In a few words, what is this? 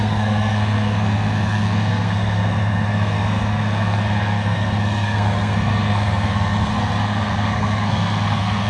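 farm machinery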